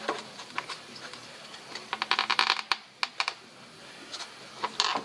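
Hand tool working at a corroded screw in the plastic end cap of a steel bumper: scattered clicks and taps, with a quick run of rapid clicking a little after one and a half seconds in.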